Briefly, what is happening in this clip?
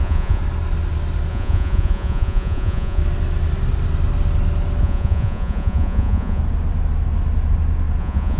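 Lexus GX 460 SUV idling steadily with a low hum.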